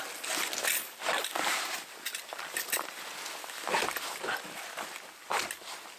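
Wooden roof poles being handled and shifted overhead: irregular knocks and scrapes of wood on wood, the sharpest about half a second in and again near the end.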